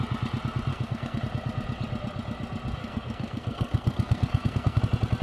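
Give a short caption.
Kamco power tiller's single-cylinder diesel engine chugging steadily in a rapid, even thud while it works.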